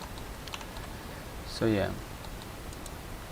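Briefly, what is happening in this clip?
Sparse, faint clicks of a computer mouse and keyboard while polygons are being selected.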